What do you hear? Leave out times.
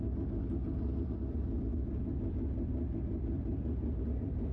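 Street stock race car engine running hard at a fairly even pitch, heard from inside the car's cockpit. The sound is loud, steady and heavy in the low end.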